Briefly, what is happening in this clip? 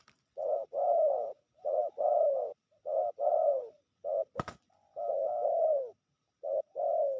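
Spotted dove (tekukur) cooing.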